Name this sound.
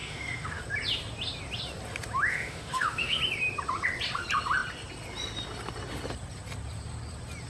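bird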